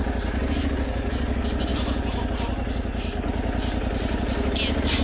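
Aprilia Tuareg 660's parallel-twin engine running steadily as the motorcycle rides on, with a broad rush of wind and road noise and short sharp ticks near the end.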